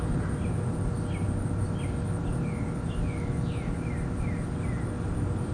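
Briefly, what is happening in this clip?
An insect trilling steadily at a high pitch, with scattered short bird chirps and a faint low rumble underneath.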